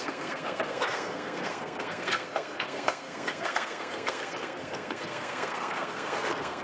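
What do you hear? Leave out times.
A long train of loaded grain hopper cars rolling past, the wheels clattering over rail joints with a steady rattle and frequent sharp clicks.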